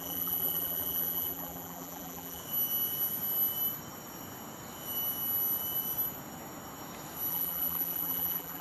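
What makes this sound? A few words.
insect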